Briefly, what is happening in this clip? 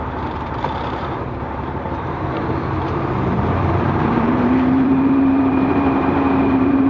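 Semi truck's diesel engine running while the truck creeps forward at low speed.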